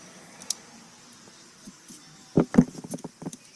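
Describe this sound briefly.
A knife working into a pumpkin.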